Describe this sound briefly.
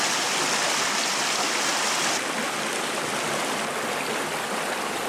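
A shallow, rocky forest stream rushing and splashing over stones. The steady water noise jumps abruptly louder or softer, brighter or duller, several times.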